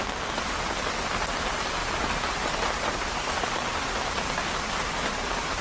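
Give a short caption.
Steady rain falling and pattering on a canopy overhead, with a few sharp clicks scattered through it.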